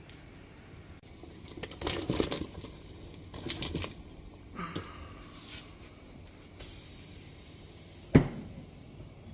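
A glass dish clinking and knocking against a stainless steel stockpot as potato wedges and carrots are tipped into the boiling broth, landing with soft splashes. The clinks come in a few scattered clusters, and one sharp knock near the end is the loudest.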